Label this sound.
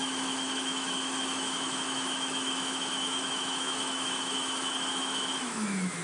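electric blower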